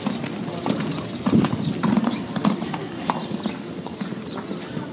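Hoofbeats of a ridden horse cantering on a sand arena: a run of dull, uneven thuds.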